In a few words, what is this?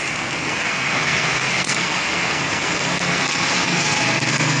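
plastic sleeve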